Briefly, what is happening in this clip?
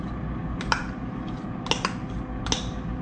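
Metal utensils clicking and tapping against a bowl while mayonnaise is stirred into shredded cabbage for coleslaw.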